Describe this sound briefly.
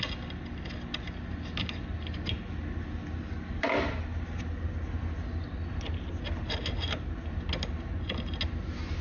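Scattered light metal clicks and clinks as a chainring bolt on a Wahoo KICKR Bike's crank is turned out and lifted free.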